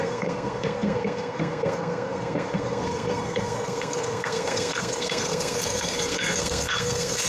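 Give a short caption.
Garlic, onion and tomatoes sautéing in oil in a stainless steel pan: a steady sizzle, with a wooden spatula stirring and scraping and often tapping against the pan.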